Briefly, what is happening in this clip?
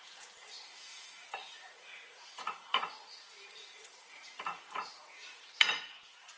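A spatula scraping cooked rice out of a stainless steel saucepan onto a plate, with irregular sharp knocks against the pot and plate.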